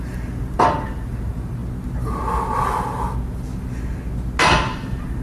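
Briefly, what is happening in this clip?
Strained, heavy breaths of a lifter bench pressing a 185 lb barbell, two long breaths, with three sharp clanks from the loaded barbell.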